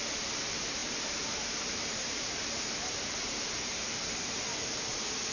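Loud, steady rushing noise of a Danieli Centromet continuous billet caster running, with hot steel strands moving through it.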